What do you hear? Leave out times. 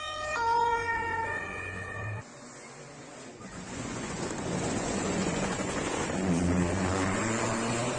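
Rally cars driven flat out in several short cuts, engines rising in pitch as they accelerate hard, with a stretch of engine and tyre noise through a roundabout.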